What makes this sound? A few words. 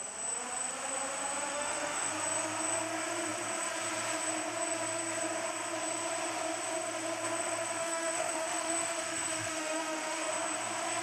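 quadcopter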